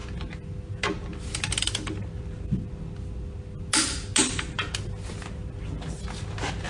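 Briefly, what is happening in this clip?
Hand ratchet wrench clicking in short runs as the screws of a pump's split coupling are driven in, broken by sharp metal clacks of the tools against the housing.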